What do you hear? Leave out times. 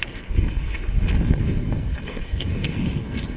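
Wind buffeting the microphone over water washing along the hulls of a Hobie 18 catamaran as it comes about.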